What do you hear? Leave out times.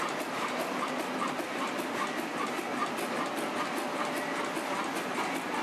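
Crossley horizontal stationary engine running at a steady speed, with a fast, even mechanical clatter.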